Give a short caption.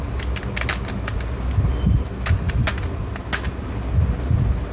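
Computer keyboard typing: irregular keystroke clicks in short runs, over a steady low background rumble.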